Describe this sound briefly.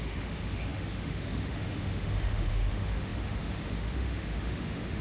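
Small birds singing, with short high chirps and a couple of rapid trills, over a steady rushing noise of a shallow stream and a low rumble.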